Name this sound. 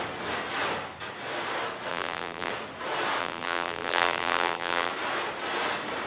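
sanding block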